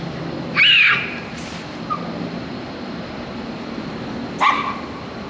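A puppy giving two short, high yips, one about half a second in and a sharper one near the end.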